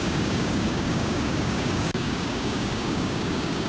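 Steady roar of ocean surf breaking, with a heavy low rumble, cutting out for an instant about halfway through.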